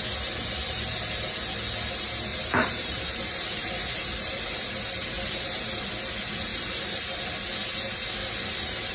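Steady faint hiss of room noise while olive oil is poured silently over pumpkin seeds, broken once about three seconds in by a single sharp knock as the glass olive-oil bottle is handled.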